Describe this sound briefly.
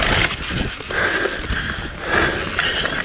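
Mountain bike descending a dirt trail at race pace: continuous rattling and clicking of the chain and frame, with low thumps from the tyres and suspension hitting bumps and roots.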